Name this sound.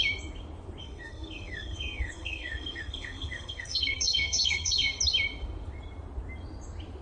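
bird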